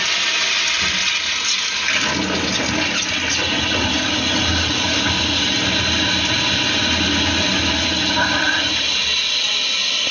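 Tankless push-button flush-valve toilet flushing: water rushes into the bowl with a steady loud hiss and swirl. A deeper rumble of the bowl siphoning out joins in from about two seconds in and fades near the end, while the hissing inflow carries on.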